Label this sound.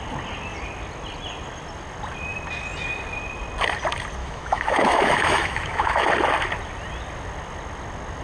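kayak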